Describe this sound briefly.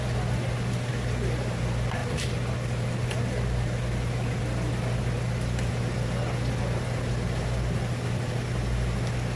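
Steady low machine hum with a few sharp clicks.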